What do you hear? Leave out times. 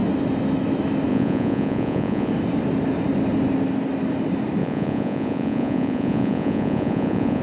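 Cabin noise inside an Airbus A320neo on approach: a steady rush of airflow with the low hum of its CFM LEAP-1A engines wavering in strength.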